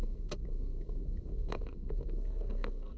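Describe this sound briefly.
Car interior noise while driving at town speed: a steady low rumble of engine and tyres on the road, with frequent small clicks and knocks. Voices are heard at times over it.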